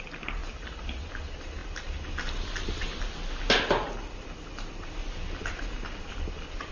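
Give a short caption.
Baby monkey sucking milk from a baby bottle: small wet clicks and smacks.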